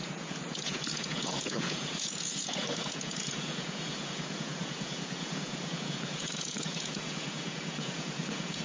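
Handling of a light spinning rod and reel: a cluster of clicks and rattles about a second in, with two short rushes of hiss about two and six and a half seconds in, over a steady low hum.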